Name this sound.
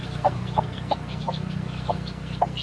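chicken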